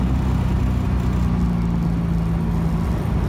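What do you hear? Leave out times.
1975 Pontiac Trans Am's V8 engine heard from inside the cabin at speed on a race track, its note rising and falling repeatedly as it accelerates out of corners and slows into them.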